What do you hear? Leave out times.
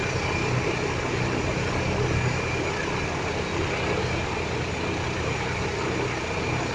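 A steady low hum with a faint high-pitched whine and background hiss above it, unchanging, with no distinct strokes or knocks.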